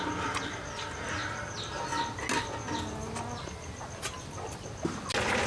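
Insects chirring as a steady pulsing high tone, with short faint high chirps over it. A sharp click sounds a little under two and a half seconds in, and near the end the background jumps suddenly to a louder even hiss.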